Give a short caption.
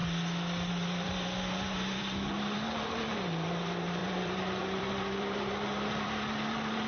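Twin-turbocharged Cummins diesel under full throttle during a chassis-dyno power pull, making well over 1,000 horsepower.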